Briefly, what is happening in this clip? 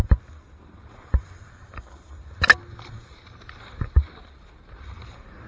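Muffled knocks and clatter picked up by a handheld pole-mounted action camera as the snowboarder rides a bumpy trail.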